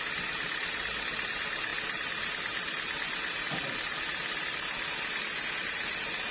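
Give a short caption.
Sawmill machinery running steadily without cutting, a constant whine over a steady hiss.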